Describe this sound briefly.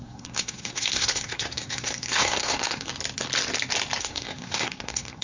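Foil hockey card pack wrapper being torn open and crumpled by hand: a few sharp crackles.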